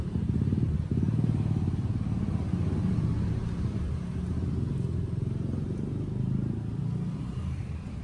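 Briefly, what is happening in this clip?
Street traffic, mostly motorbike engines, running as a steady low rumble.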